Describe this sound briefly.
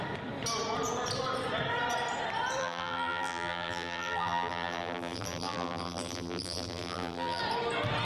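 A basketball being dribbled and bouncing on a hardwood gym floor during play.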